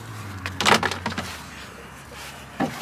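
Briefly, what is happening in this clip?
Sharp knocks and clunks of objects being handled and moved around inside a truck cab as it is cleared out: three separate knocks.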